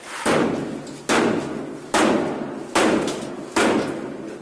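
Hand-held two-handled battering ram striking a wooden apartment door five times, a little under a second apart, each blow a heavy bang that dies away before the next.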